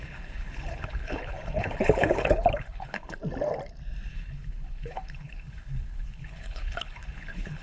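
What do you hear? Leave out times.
Water sloshing and gurgling around a camera held just below the surface in shallow water, heard muffled as if underwater.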